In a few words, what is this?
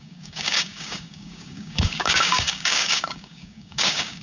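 hand saw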